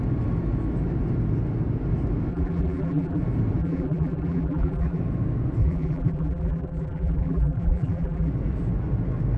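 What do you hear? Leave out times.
Steady road and engine noise of a car driving on a motorway, heard from inside the cabin, with a faint steady high tone running through it.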